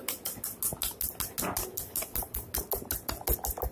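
Fingers tapping and clicking on the phone close to its microphone: a fast, slightly irregular run of sharp taps, about seven a second.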